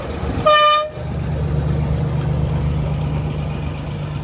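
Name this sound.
diesel locomotive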